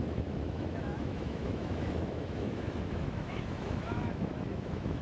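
Sea surf washing and breaking on a sandy beach, with heavy wind buffeting the microphone as a steady low rumble.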